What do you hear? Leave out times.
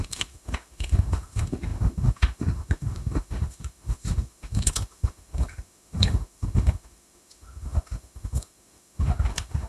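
Close-miked eating of Oreo chocolate sandwich cookies: irregular crisp crunches and bites with wet chewing in between.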